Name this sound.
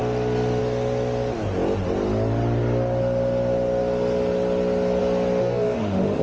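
leaf blower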